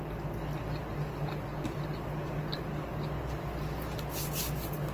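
A person chewing a mouthful of food close to the microphone: small wet mouth clicks, thickest about four seconds in, over a steady low hum.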